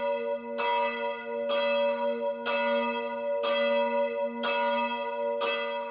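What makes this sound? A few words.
church bell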